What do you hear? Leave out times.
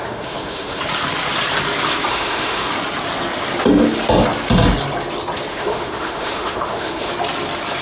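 Cocoyam soup simmering in a stainless steel pot on an electric stovetop, a steady low bubbling.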